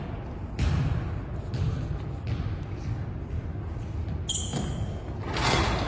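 Basketball bouncing on a gym's hardwood floor, a bounce about every second, in a large echoing hall.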